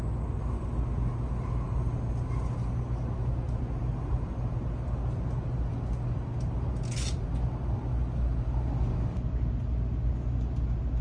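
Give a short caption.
Steady low rumble and hum inside the cabin of a Taiwan High Speed Rail 700T train car.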